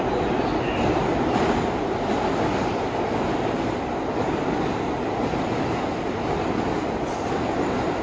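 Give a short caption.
New York City subway train running through the station at speed on the far express track without stopping.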